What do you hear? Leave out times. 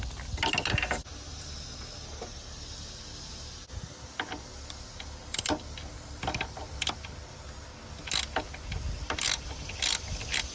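Ratchet wrench clicking in bursts as a 10 mm bolt is loosened.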